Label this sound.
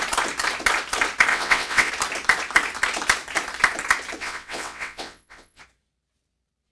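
applause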